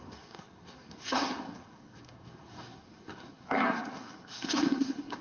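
Sharp knocks of a cricket ball and bat on a concrete pitch: one about one and a half seconds in, then two more about a second apart near the end as the ball is bowled and the batsman swings.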